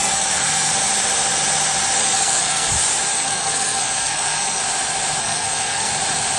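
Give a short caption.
Automatic vertical chain towel sewing machine running.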